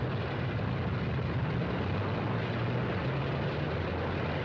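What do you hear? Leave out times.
Piston engines of a four-engined heavy bomber droning steadily, with a low hum that wavers slightly.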